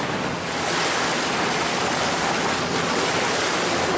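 Wind buffeting the microphone and sea water rushing past the hull of a moving tour boat, with the boat's engine running steadily underneath.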